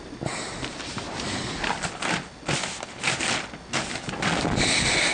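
Newspaper rustling and crinkling as it is spread over a pillow and a head settles onto it, in a series of short, uneven rustles with brief pauses.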